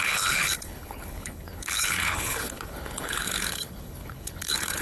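Feeder spinning reel being wound under the load of a hooked fish, in four bursts of about a second each with short pauses between them.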